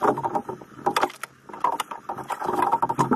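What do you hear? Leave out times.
Hand ratchet clicking in quick, irregular bursts, mixed with the scrape and tap of tools on engine parts, as bolts are worked on the Honda Pilot's engine.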